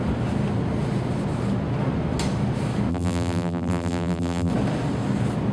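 Cloth rag rubbing against the faucet's chrome base and brass cartridge housing, with one sharp click about two and a half seconds in.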